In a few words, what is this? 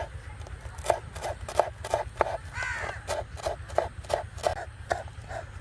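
knife chopping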